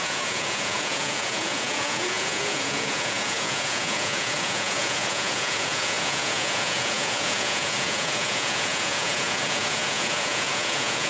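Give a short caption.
Heavy rain falling steadily, a constant even rushing without breaks.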